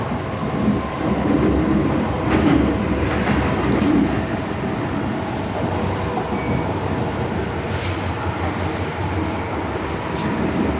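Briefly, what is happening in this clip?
Cabin noise of an MTR M-Train metro car running on the line: a steady rumble of wheels on rail with a constant tone held throughout and a few sharp clicks.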